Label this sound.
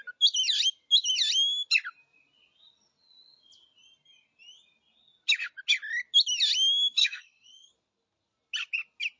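magpie-robin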